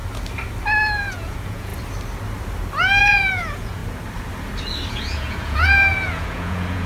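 American Shorthair cat meowing three times, each call rising and then falling in pitch, the middle one the longest; the owner reads the cat as wanting to go outside.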